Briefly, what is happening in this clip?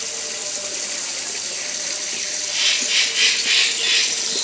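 Water running into a shallow koi pond over stones, splashing and trickling steadily.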